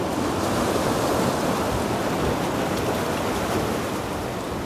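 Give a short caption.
Sea surf washing steadily against shore rocks.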